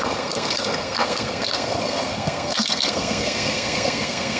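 Cast net being handled and shaken out over a bucket, with a few short clicking rattles; the loudest cluster comes about three seconds in.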